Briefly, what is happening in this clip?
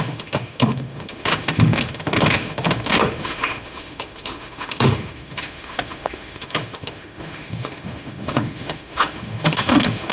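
Scattered clicks and light knocks from hand work on a tower AC indoor unit's electrical terminal block, as wires are fitted to the terminals.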